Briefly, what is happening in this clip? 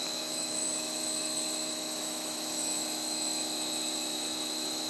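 CNC router spindle face-milling an aluminium block: a steady machine whine made of several tones.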